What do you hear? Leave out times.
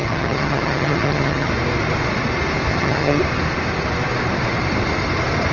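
City street ambience: steady traffic noise with indistinct background voices and a few scattered knocks.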